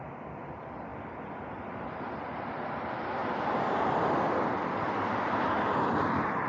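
Two cars driving past in quick succession, their tyre and road noise swelling, peaking about four and five and a half seconds in, then fading.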